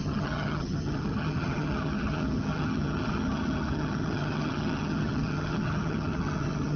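Wind rumbling on the microphone: a steady, low, gusting noise.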